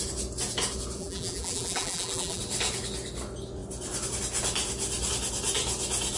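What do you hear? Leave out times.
A toothbrush scrubbing a necklace with toothpaste. A few light knocks and handling sounds come first.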